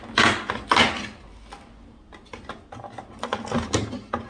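Cardboard advent calendar compartment and its packaging being opened and handled: sharp crackles and taps, the two loudest about half a second and a second in, then lighter scattered clicks, with another louder one near the end.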